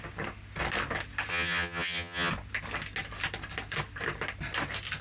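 Plastic pouch and packaging being handled: irregular quiet rustles and light clicks, over a steady faint low hum.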